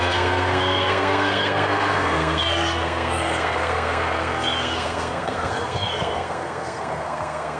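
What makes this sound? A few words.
engine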